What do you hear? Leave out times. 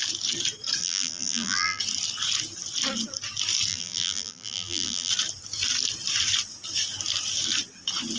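Fingers kneading and squishing a moist, spiced kofta mixture against a glazed clay plate.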